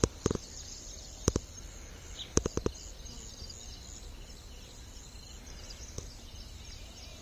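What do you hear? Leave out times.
Open-air field ambience with small birds chirping: many short, high calls that drop in pitch, scattered throughout over a constant high-pitched hiss.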